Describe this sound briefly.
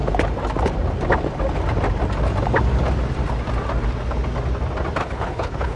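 Busy background ambience: a steady low rumble and hiss with many small clicks and knocks scattered through it.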